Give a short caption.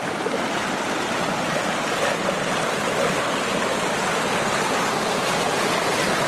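Water of a shallow stream rushing and splashing over rock in a small cascade: a steady, loud rush.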